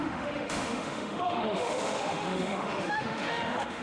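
A sharp racket-on-shuttlecock hit in a badminton rally about two-thirds of a second in. Loud shouting voices follow from about one and a half seconds in, echoing in the sports hall as the point is won.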